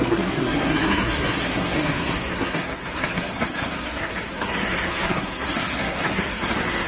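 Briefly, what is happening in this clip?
Freight train hauled by a two-section VL10U electric locomotive rolling past, its wagon wheels clattering over the rail joints.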